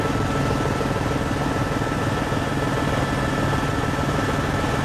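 Helicopter engine and rotor heard from inside the cabin: a steady loud drone with a fast low beat from the blades and a thin constant whine above it.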